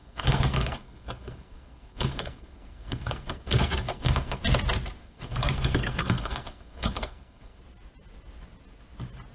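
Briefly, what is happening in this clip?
Typing on a SteelSeries 6Gv2 mechanical keyboard with Cherry MX Black switches: irregular runs of keystroke clicks with short pauses.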